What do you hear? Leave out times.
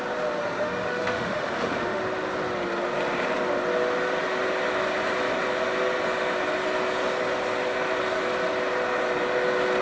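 Tigercat LH855D tracked harvester running steadily under load, its engine and hydraulics holding a constant hum as the Ponsse H8 HD harvester head feeds and delimbs a log.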